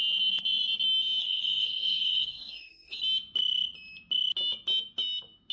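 Piezo buzzer of a homemade Arduino-based stylophone beeping out a run of short, high-pitched notes as a stylus touches the keys, the pitch stepping from note to note and the notes coming quicker near the end. It sounds weird because the notes were programmed in backwards and some of them are missing.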